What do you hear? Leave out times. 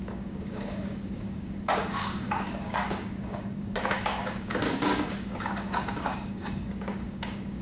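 Robot vacuum cleaner being cleaned by hand: a small plastic cleaning tool scraping and clicking against its brush and housing in short intermittent bursts, over a steady low hum.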